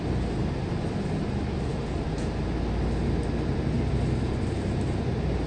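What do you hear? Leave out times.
Inside a moving double-decker bus: steady low engine and road rumble that swells and eases a couple of times.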